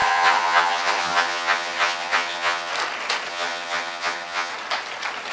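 Audience applauding, many hands clapping together, loudest about half a second in and gradually tapering off.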